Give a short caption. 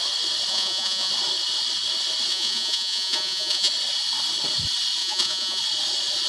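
Water running steadily from a bathroom sink tap into the basin.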